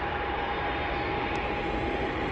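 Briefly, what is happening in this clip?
Twin jet engines of a Boeing 767-300ER on final approach with gear down: a steady rumble with a steady whine in it, swelling a little as the aircraft comes closer.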